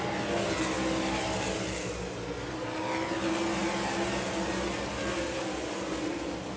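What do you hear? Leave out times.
A field of 358 winged sprint cars racing on a dirt oval, their V8 engines running hard together.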